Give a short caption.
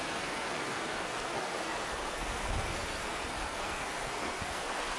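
River water rushing over shallow riffles, a steady even rush, with a few faint low thumps now and then.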